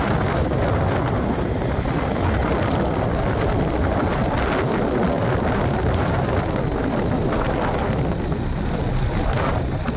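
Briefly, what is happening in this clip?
Komatsu crawler bulldozer's diesel engine running steadily, with scattered clanks and rattles over it.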